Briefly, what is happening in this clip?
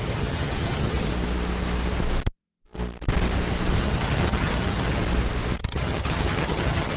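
Loud steady hiss with a low droning hum from an FPV plane's onboard camera audio, carried over an analog video link: the plane's electric motor, propeller and wind in flight, buried in transmission noise. The sound cuts out completely several times.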